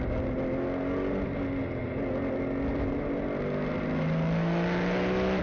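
2003 Porsche 996 GT3 Cup's flat-six race engine heard from inside the cockpit under racing load. The revs hold, then climb steadily as the car accelerates from a little past halfway, getting louder.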